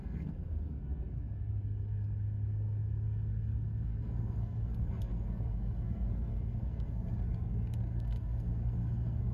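Land Rover Defender 130 camper driving on a wet road: a loud, steady low drone of engine and road noise that lifts slightly in pitch about a second in, then cuts off suddenly near the end.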